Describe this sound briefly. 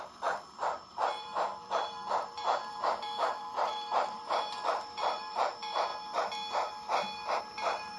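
Sound-equipped H0n3 model of a Colorado & Southern Mogul steam locomotive.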